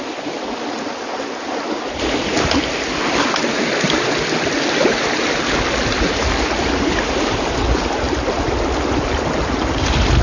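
Swollen mountain stream rushing steadily with a strong current, high after the previous day's rain. A low rumble joins about two seconds in, with a few faint clicks.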